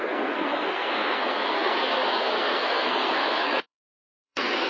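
A steady rushing noise, broken by a sudden drop to total silence for under a second near the end.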